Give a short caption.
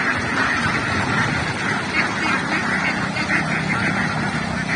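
A large flock of Kerala ducks quacking together, a dense, continuous chatter of many overlapping calls.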